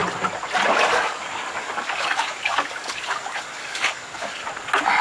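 Muddy water sloshing and trickling as a plastic bucket is scooped full from standing water. A sharp knock comes right at the start, with scattered small clatters and a louder splash near the end.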